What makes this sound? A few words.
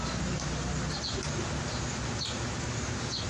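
bird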